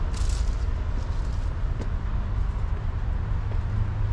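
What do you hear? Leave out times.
Street traffic ambience: vehicles passing with a steady low rumble of engines and tyres, swelling as cars go by.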